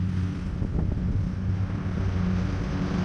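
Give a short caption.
Walk-behind gasoline lawn mower engine running steadily, a low hum with a rumble.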